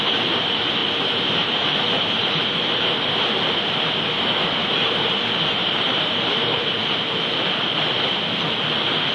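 Empty car-carrier freight wagons rolling past on the rails: a loud, steady rushing noise of wheels on track, with no break in it.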